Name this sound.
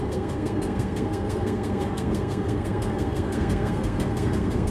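locomotive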